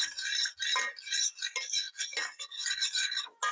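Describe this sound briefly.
A metal spoon stirring and scraping a thick, thickening cornstarch-and-ginger paste in a stainless steel saucepan, in a run of quick scraping strokes broken by a couple of short pauses.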